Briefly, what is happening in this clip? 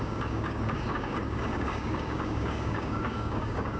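Diesel engines of demolition plant running steadily.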